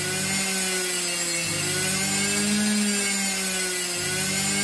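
Washing machine motor spinning unloaded under a TDA1085 speed controller, a steady whine whose pitch drifts gently up and down as the controller holds its speed.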